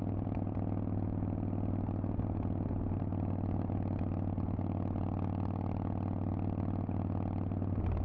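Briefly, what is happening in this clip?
Harley-Davidson Forty-Eight's air-cooled 1200 cc V-twin running through a Vance & Hines exhaust, holding a steady, even note.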